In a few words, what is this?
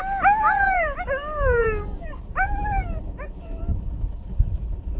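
dog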